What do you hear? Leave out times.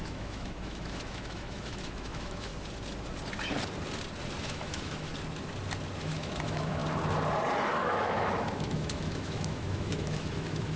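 Storm-force inflow wind rushing and buffeting a moving car, heard from inside the cabin over a steady low engine and road hum, with scattered ticks of rain or grit striking the car.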